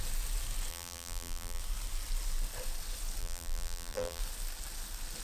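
Sliced onions and curry paste sizzling in a frying pan while being stirred with a wooden spoon, the paste being cooked out. A single knock sounds about three and a half seconds in.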